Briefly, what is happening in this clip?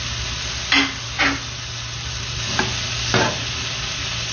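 Leeks and eggplant pulp sizzling in hot olive oil in a frying pan, stirred with a metal spoon that knocks against the pan several times.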